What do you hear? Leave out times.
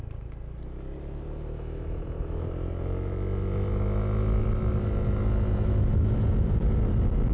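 Yamaha Aerox 155 scooter's single-cylinder engine pulling up to speed.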